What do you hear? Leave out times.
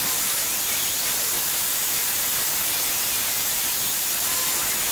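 Steady, loud hissing noise that cuts in and out abruptly in three stretches, the first one brighter and higher than the two that follow.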